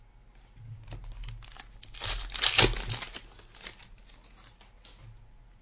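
Foil wrapper of an Upper Deck hockey card pack being torn open and crinkled, loudest about two to three seconds in, with light clicks and rustles of the cards being handled around it.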